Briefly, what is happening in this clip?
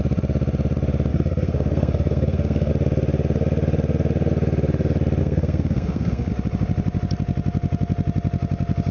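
Kawasaki Ninja 650R's parallel-twin engine running at low road speed, its note dipping and rising gently a few times.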